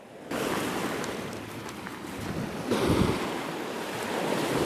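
Small lake waves washing and breaking on a sandy, pebbly shore, with wind buffeting the microphone. The sound comes in about half a second in, and a wave surges louder about three seconds in.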